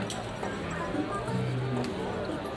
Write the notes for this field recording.
Rastro Field recording ( Organillo included, typ. traditional tune), Zoomh1+Soundman – OKM II Classic Studio Binaural